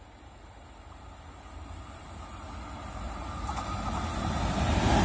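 Freight train of covered wagons hauled by a BB 27000-class electric locomotive approaching and passing at speed: a rumble that grows steadily louder, jumps as the locomotive goes by about five seconds in, then carries on as the wagons roll past.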